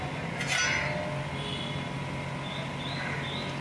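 A single sharp metallic clink about a second in, ringing briefly, over a steady low hum, as metal tools and parts are handled while draining a scooter's engine oil.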